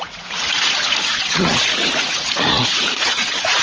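Water splashing and trickling in a hole chopped through pond ice as a man surfaces and hauls himself out of the icy water, with two louder surges about a second apart near the middle.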